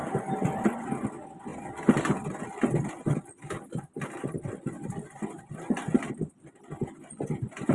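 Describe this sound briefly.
Wheeled street-vendor pushcart rattling and clattering in short irregular knocks as it is pushed along a concrete street.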